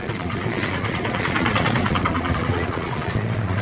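Street noise with an engine running nearby and voices in the background; a rapid pulsing rattle swells to its loudest about halfway through, and a steady low hum grows stronger near the end.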